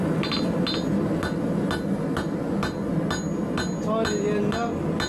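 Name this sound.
hammer on anvil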